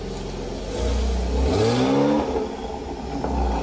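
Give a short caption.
Mercedes-AMG C43 coupe's twin-turbo V6 idling.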